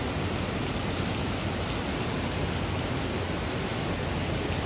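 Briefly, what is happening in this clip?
Heavy tropical rain pouring steadily onto flooded paving and trees, in a dense, unbroken hiss. Gusts of wind buffet the microphone with a low rumble that comes and goes.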